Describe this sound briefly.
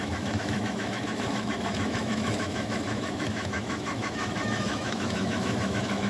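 7¼-inch gauge electric miniature locomotive running along the track: a steady rumble with a fast, even clatter of its running gear and wheels on the rails.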